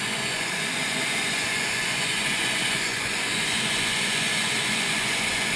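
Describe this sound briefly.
Steady cockpit noise of a MiG-29UB in flight: its twin RD-33 turbofan engines and the rush of air over the canopy, heard from inside the cockpit.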